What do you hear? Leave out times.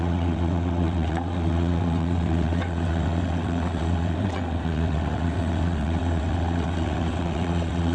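Bobcat 331G mini excavator's diesel engine running steadily under load as the machine travels on its rubber tracks.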